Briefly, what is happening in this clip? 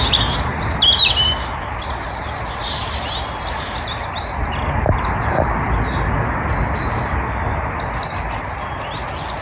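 Garden songbirds chirping and singing continuously in many short, high phrases, with a few sharp clicks between them.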